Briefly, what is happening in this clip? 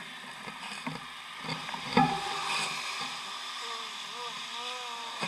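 Bicycle riding on wet roads: a steady hiss of tyres and wind, broken by sharp knocks from bumps.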